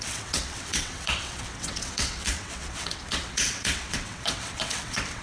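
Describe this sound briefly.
Small plastic spoon tapping and scraping against a ceramic bowl while mashing avocado.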